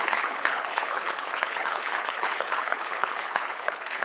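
Audience applauding, a dense clatter of many hands clapping that slowly dies down near the end.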